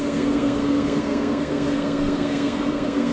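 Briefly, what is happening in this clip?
Blower fan of a homemade HEPA extra-oral dental suction unit running steadily, a constant hum over the rush of air drawn through its hood and flex hose.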